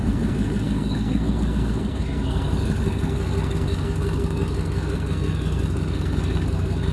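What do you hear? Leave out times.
Chevrolet Silverado single cab's engine running on open long-tube headers with no exhaust pipes behind them, a loud, steady low note as the truck rolls slowly.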